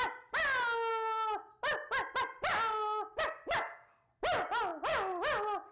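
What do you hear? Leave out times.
A man imitating an ordinary dog barking with his voice.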